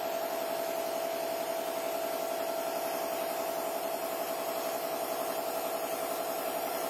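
Air compressor running steadily with a fast, even pulsing and a constant hum, building air pressure for a mill's pneumatic power drawbar after the air supply was switched back on.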